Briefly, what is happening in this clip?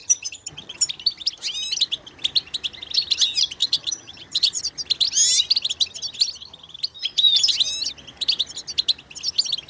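European goldfinches twittering and chattering in their mating calls: rapid high chirps and trills that overlap and run on without a pause.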